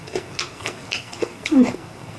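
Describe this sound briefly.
A person chewing and biting a mouthful of food.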